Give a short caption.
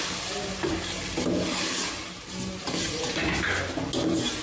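Pork pieces and carrots sizzling as they are sautéed in a stainless steel pot, stirred with a metal spoon that scrapes and knocks against the pot a few times.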